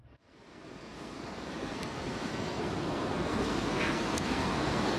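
Rushing water of a river weir, a steady wash of white water that fades up from near silence in the first second, with some wind noise on the microphone.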